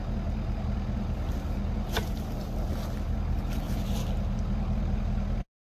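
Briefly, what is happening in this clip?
Ford F-350 pickup idling close by, a steady low hum.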